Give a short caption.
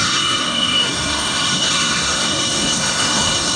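Sliding table saw running and cutting a walnut board fed on its sliding carriage.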